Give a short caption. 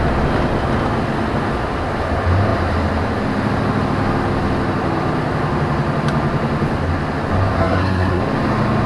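Steady engine and road noise of a large vehicle, heard from inside the cab while driving, with the engine note shifting a couple of times as it slows for a roundabout.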